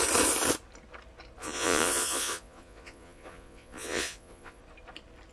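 A person slurping cold, sauced bibim-myeon noodles off chopsticks: two long slurps of about a second each, then a short one about three and a half seconds in, with quiet chewing between.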